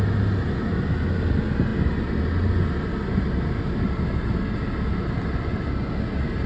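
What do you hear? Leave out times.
Mercedes-Benz S65 AMG's 6.0-litre twin-turbo V12 running at low revs near idle, heard from inside the cabin, a steady low rumble.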